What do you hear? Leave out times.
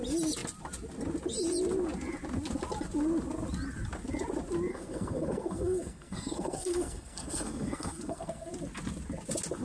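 A flock of domestic pigeons cooing continuously, overlapping wavering calls, with scattered clicks of beaks pecking grain.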